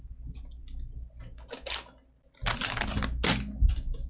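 Trading cards being picked up off a mat and squared into a stack: a few faint clicks, then several short scraping slides of card stock in the second half, the sharpest just before the end.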